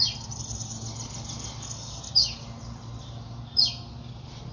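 Forest ambience: a steady high insect drone, a rapid high trill in the first couple of seconds, and a bird giving three short downward-swept calls about two seconds apart, with a low steady hum underneath.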